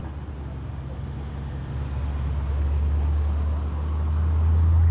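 Exhaust of an ABT-tuned Audi RS6-R Avant C8's twin-turbo V8, its particulate filter deleted, running at low revs as the car drives slowly off, the steady low note growing louder toward the end. Under half a second in, another car's exhaust note cuts off abruptly just before it.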